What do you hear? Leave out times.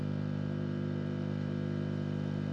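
Aeration air blower of a HABA household biological sewage treatment plant running, a steady low hum with many overtones.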